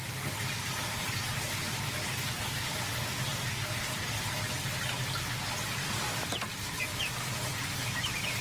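A steady rushing noise with a low hum underneath, and a few short, faint high peeps from young chickens in the second half.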